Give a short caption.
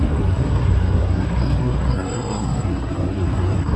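Steady street traffic noise: a low, even rumble of road vehicles.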